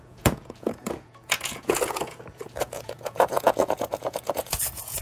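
Small plastic toy pouch being handled and worked open, crinkling in a quick run of clicks, with a single sharp click about half a second in.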